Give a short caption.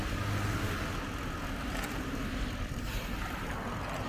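Road traffic going by.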